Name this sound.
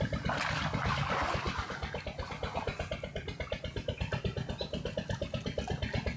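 engine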